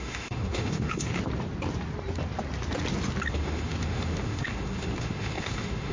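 Scattered, irregular soft taps and ticks of footsteps and a pushchair on a wet pavement, over a faint low background rumble.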